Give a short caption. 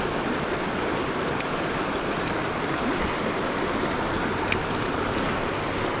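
Steady rush of a flowing river.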